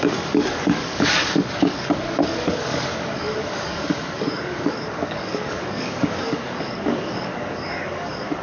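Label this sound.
sand patting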